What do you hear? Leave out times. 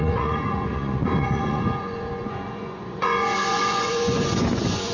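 Church bells ringing a peal.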